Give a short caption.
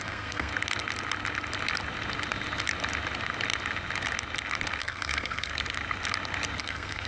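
Rain pattering and crackling as drops strike the camera housing during a ride on a wet road, dense irregular ticks over a steady low hum of road and wind noise.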